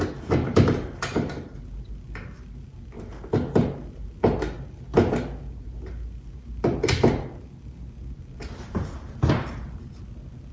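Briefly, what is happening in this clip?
Hand screwdriver turning screws through a plastic thermostat mounting plate into a wall.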